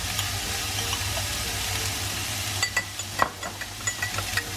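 Onions, tomatoes and celery sizzling as they fry in a stainless steel pan. From about three seconds in, a metal spoon clinks repeatedly against a drinking glass as tomato sauce is stirred into water.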